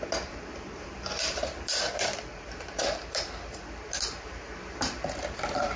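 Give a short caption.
Scissors cutting through a thin plastic water bottle: a long run of sharp, irregular snips and crackles of the plastic, with short pauses between bursts.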